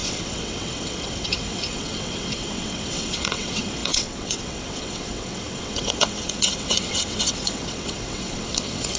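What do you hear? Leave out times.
Small metal clicks and ticks from a precision Phillips screwdriver picking up tiny screws and driving them into a Samsung Galaxy Note 2's plastic rear housing. The clicks come at irregular intervals, with a few sharper ones.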